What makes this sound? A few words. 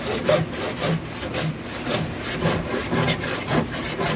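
hand filing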